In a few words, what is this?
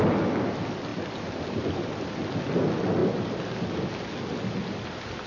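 thunderstorm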